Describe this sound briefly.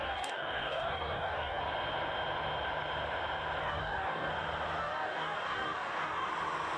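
Boeing 777 freighter's twin GE90 turbofans at high power as it accelerates along the runway on its takeoff roll: loud, steady jet noise.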